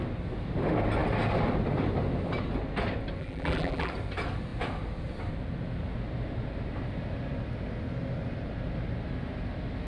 Rheinufer, Riehl, Köln - dredge at work
Köln, Rheinufer, river Rhine, dredge at work
(Sony PCM D50, OKM2)
16 September 2014, 17:50